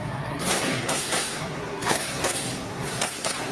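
Gas blowback M4 airsoft rifle firing single shots, about eight sharp reports at uneven intervals, some in quick pairs.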